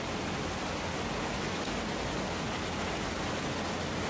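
Steady, even outdoor background hiss, with a faint click about two seconds in.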